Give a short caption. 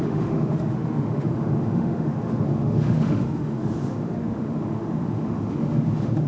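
A car driving along a road, heard from inside the cabin: a steady low hum of engine and tyre noise.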